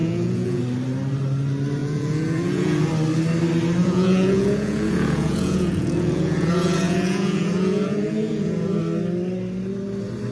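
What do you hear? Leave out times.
Stock car engines racing hard around an oval, several cars at once, the engine pitch repeatedly rising and falling as cars accelerate past and back off for the bends.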